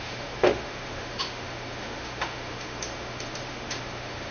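Irregular light clicks and taps of small metal parts from a two-stroke trimmer engine being handled on a workbench, the sharpest about half a second in, over a steady low hum.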